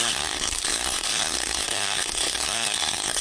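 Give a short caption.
MIG welding arc running a bead along an outside corner seam, a steady dense crackle with the weld digging in and penetrating deeply while laying flat.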